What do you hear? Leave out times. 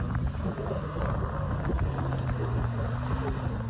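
Off-road vehicle engine running, with wind buffeting the microphone and scattered crackles.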